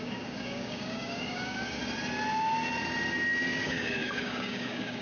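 24-volt electric HVAC damper motor running as it swings the damper blade open: a faint whine that slowly rises in pitch, then dips and fades out about four seconds in, over a steady low hum.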